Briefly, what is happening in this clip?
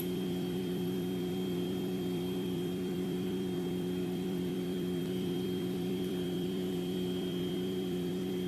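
Steady electrical hum of an induction cooktop heating a pan on low.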